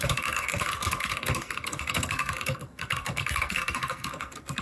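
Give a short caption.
Fast typing on a custom GK61x aluminium 60% mechanical keyboard with lubed NovelKey Cream linear switches, lubed and clipped stabilizers and white blank keycaps.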